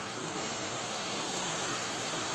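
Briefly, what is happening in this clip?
Heavy rain pouring down hard and steadily, a loud even hiss.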